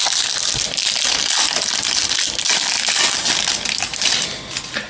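Foil trading-card packet crinkling and crackling as it is handled and opened, dying away near the end.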